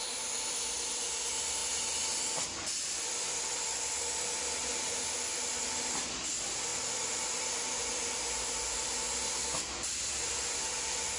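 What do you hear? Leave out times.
Automatic door spray-painting machine's spray guns hissing steadily as they atomize paint over the door, over a steady machine hum.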